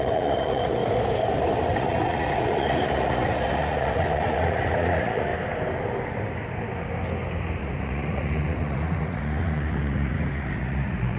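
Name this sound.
hi-rail truck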